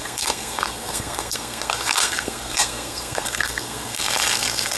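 Plastic fish shipping bag crinkling and crackling as it is handled and opened, in irregular sharp crackles.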